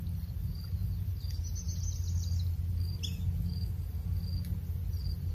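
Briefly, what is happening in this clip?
Outdoor ambience.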